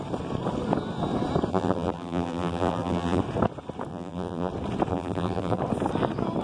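Wind buffeting the microphone of a camera on a moving electric bike, over the crunch and rattle of its tyres rolling on a gravel road.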